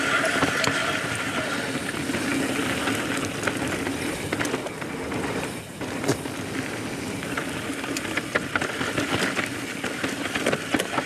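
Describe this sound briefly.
Transition Spur 29er mountain bike descending a dirt singletrack: a steady rolling noise from the knobby tyres.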